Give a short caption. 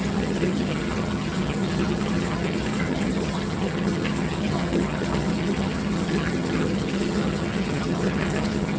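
Thin stream of water pouring into a portable vinyl frame pool, splashing steadily onto the shallow water at the bottom as the pool fills. A steady low hum runs underneath.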